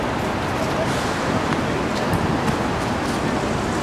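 Steady outdoor noise with indistinct voices mixed in, and no single distinct event standing out.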